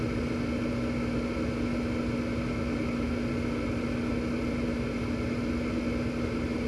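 Bryant gas furnace running in its start-up sequence, its newly replaced inducer motor spinning: a steady hum with one strong steady tone over a low rumble, while the hot-surface igniter heats up before the gas comes on.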